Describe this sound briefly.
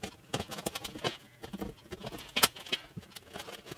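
Masking tape being torn off in short strips and pressed down by hand: irregular small crackles and clicks throughout, with a few louder ones.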